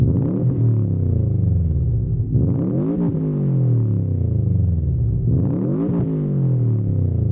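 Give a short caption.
Subaru Impreza WRX's EJ20 turbocharged flat-four with unequal-length headers, breathing through a BE FREE cannonball-type aftermarket muffler.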